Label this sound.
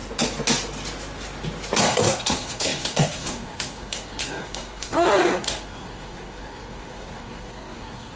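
crow pecking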